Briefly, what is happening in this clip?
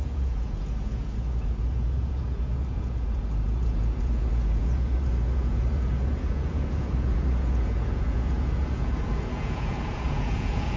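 Car cabin noise.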